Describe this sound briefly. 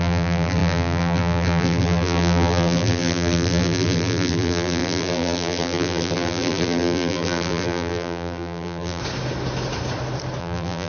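LDH diesel-hydraulic locomotive hauling a passenger train past, its engine running with a steady drone and the coach wheels clattering over the rail joints.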